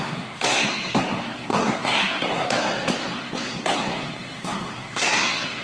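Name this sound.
baseball mitt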